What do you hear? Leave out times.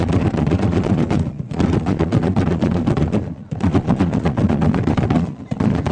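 A street parade drum band playing a fast, driving rhythm of rapid drum hits.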